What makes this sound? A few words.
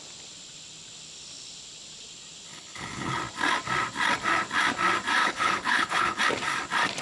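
hand saw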